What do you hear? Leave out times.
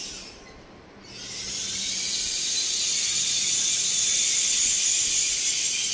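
N700-series Shinkansen trains moving slowly along the station tracks.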